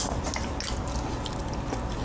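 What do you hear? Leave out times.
Close-miked chewing of a hodu-gwaja, a soft Korean walnut cake.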